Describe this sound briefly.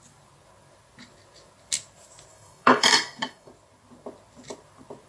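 Small metal clicks as a metal pick works the carbon-brush spring and brass brush holder of a Makita impact driver's motor.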